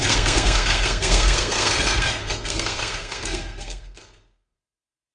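Many camera shutters firing rapidly and overlapping in a dense clicking clatter, dying away about four seconds in.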